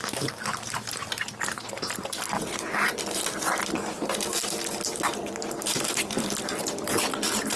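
Crisp wafer ice cream cones being bitten and chewed, giving irregular sharp crunches and crackles.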